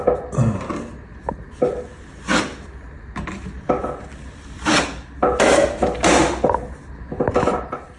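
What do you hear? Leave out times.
A steel drywall knife scraping and wiping wet setting-type joint compound across the drywall in a series of short strokes with pauses between them, smoothing the coat and working out air bubbles.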